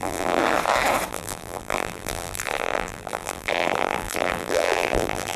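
Packing tape being ripped off a cardboard shipping box in quick tearing pulls, with the cardboard scraping and rustling as the box is handled and tipped over.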